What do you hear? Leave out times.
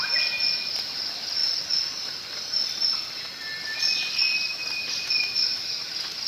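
Tropical rainforest ambience. A steady, high, pulsing insect chorus runs throughout, and many whistled animal calls rise and fall in pitch over it.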